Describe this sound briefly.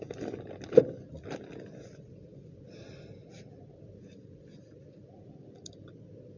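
Plastic fertilizer packet crinkling and rustling as it is handled and set down.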